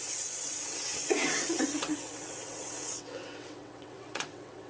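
A steady, high hiss that cuts off suddenly about three seconds in, followed by a quieter stretch with a brief click near the end.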